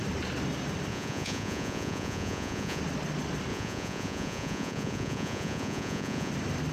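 Steady fan-like hum and hiss of room noise, with a few faint clicks. The sharpest click comes nearly one and a half seconds in.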